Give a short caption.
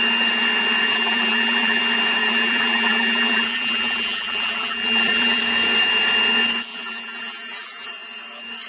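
Laguna 1836 wood lathe running at speed with a steady motor whine.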